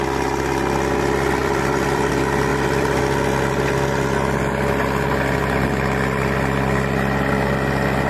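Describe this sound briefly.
Massey Ferguson 185 tractor's diesel engine running steadily under load as it pulls a rotary puddler through a flooded paddy field.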